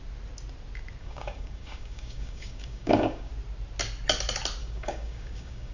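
Light clicks and taps of paint pots and a brush being handled on a work table, with a louder knock about three seconds in and a quick run of sharp clicks a second later.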